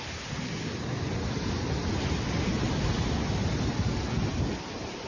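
Heavy ocean surf breaking and surging against a rock ledge. It swells into a loud, low rumble about half a second in and eases a little near the end.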